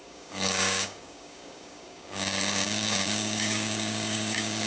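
Montgomery Ward Airline 74WG-1510A tube radio's speaker putting out loud hum with hiss: a short burst about half a second in, then a steady hum from a little after two seconds in, a touch louder near the end. The hum is the radio's fault, a noise that rises and falls with the volume control.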